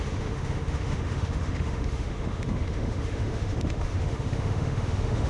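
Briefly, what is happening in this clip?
Motorcycle engine running steadily under way over a rough gravel and dirt track, with wind noise on the microphone and scattered small clicks and knocks from the rough surface.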